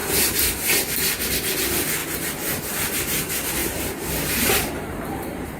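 Cloth rag wiping chalk off a chalkboard in quick, repeated back-and-forth strokes. The rubbing stops about a second before the end.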